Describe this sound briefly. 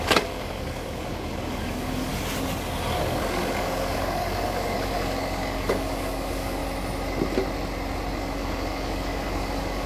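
Hydraulic tracked excavator working mud: the diesel engine runs steadily under load with a constant hydraulic whine.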